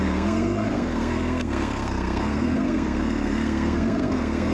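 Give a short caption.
Enduro motorcycle engine running under load, its pitch rising and falling again and again as the throttle opens and closes.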